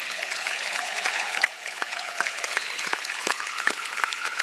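Audience applauding, with many sharp nearby claps. Over it come long drawn-out cheers that rise in pitch.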